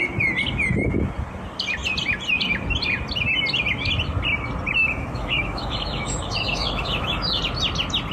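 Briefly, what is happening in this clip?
Small birds chirping.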